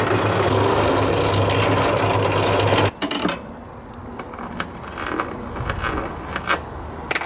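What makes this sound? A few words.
drill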